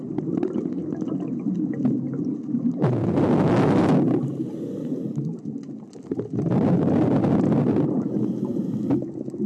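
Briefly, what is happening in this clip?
Scuba diver breathing through a regulator underwater.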